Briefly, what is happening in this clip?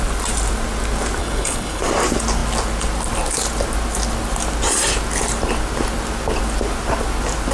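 Close-miked eating of soy-garlic glazed fried chicken: irregular crisp crunches and chewing as pieces are bitten off the bone and chewed, a scattered string of sharp crackles throughout.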